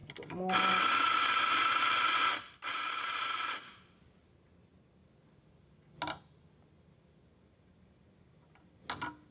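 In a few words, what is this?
coffee grinder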